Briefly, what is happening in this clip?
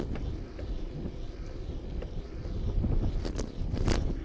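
Wind buffeting the microphone of a bicycle-mounted camera during a ride, a steady low rumble that gusts up and down. A few sharp clicks and rattles from the bike and mount come through now and then.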